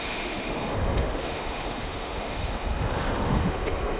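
Spinning fishing reel's mechanism clicking as the line is worked.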